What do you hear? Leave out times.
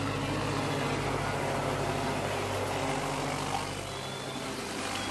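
Helicopter flying low overhead: a steady rotor and engine sound.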